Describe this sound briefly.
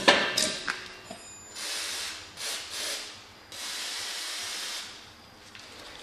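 Hand tools on the rusty steel parts of a BBQ smoker being taken apart. A few sharp metal clicks come first, as a pin is worked out of a wheel hub.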